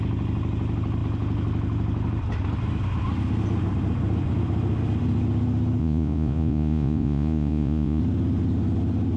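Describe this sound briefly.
Harley-Davidson V-twin motorcycle engine with a cheap aftermarket slip-on muffler, heard from the rider's seat, running steadily under way.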